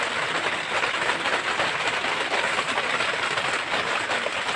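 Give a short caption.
Heavy rain falling steadily on the hut's roof, a dense even hiss.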